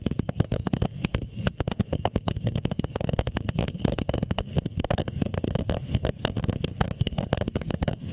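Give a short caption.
Aerial fireworks going off in a rapid, unbroken barrage of bangs and crackles, one burst overlapping the next, with a heavy low rumble, recorded on a GoPro's microphone.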